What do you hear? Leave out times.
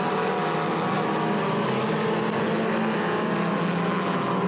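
A pack of front-wheel-drive compact race cars racing on a dirt oval: many engines running at once in a steady, loud blend of overlapping engine notes that waver in pitch as the cars pass.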